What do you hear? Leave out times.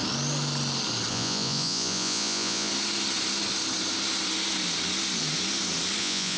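Custom-built pulling tractors' supercharged multi-engine powerplants running flat out under load, loud and steady, with a high whine over them.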